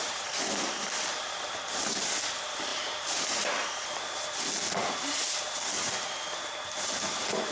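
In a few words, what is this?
fleshing knife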